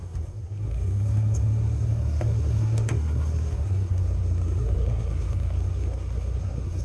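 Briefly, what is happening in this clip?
A 1944 Willys Jeep's four-cylinder flathead engine running under load as the jeep drives over a dirt trail, its note rising and falling a little with the throttle.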